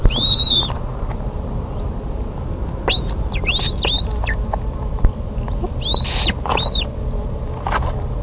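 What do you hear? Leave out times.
Ospreys calling at the nest.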